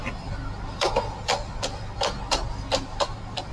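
A series of about ten light, sharp clicks at an uneven pace, roughly three a second, beginning about half a second in.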